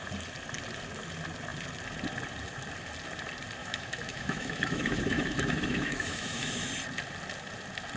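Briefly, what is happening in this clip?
A scuba diver breathing through a regulator underwater.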